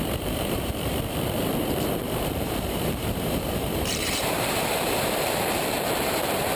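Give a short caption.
Wind rush and the electric motor of a Multiplex EasyStar II RC glider in flight, picked up by its onboard GoPro as a steady low rumbling noise.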